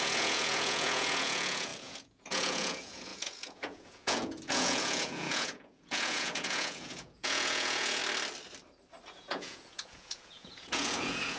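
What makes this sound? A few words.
power driver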